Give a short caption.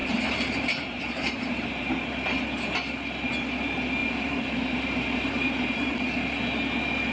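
Heavy machinery running steadily: a low rumble with a constant high-pitched whine above it and occasional light clicks and knocks.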